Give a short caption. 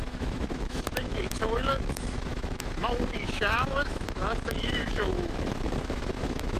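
Heavy wind noise on the microphone over a motorcycle's engine running at a steady hum at motorway cruising speed.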